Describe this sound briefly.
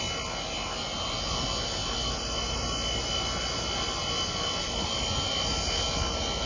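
LG air conditioner's outdoor unit running steadily, compressor and condenser fan, while it is being charged with refrigerant and the suction pressure is still low.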